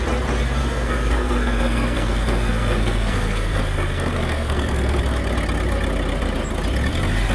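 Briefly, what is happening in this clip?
Diesel engine of a small crawler bulldozer running steadily under work.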